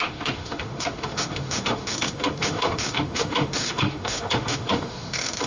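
Irregular metallic clicks and clinks, a few a second, with brief scrapes about two and five and a half seconds in, as a rear brake caliper is slid back onto its greased carrier and worked into place by hand.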